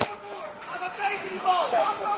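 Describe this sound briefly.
People talking and chatting.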